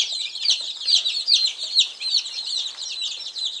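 A brooder of about eighty two-day-old chicks peeping all together: many high, short cheeps, each falling in pitch, overlapping without a break.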